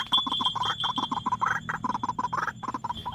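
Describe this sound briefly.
White-breasted waterhen calling from a decoy cage trap.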